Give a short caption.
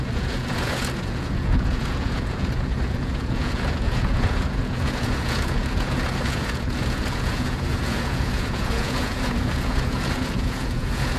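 Rain falling on a Chevrolet Spark's roof and windshield, heard from inside the moving car's cabin over its steady engine and road noise.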